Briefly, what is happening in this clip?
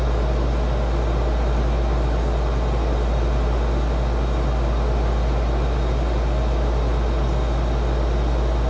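A steady low hum that does not change, with a faint even hiss above it.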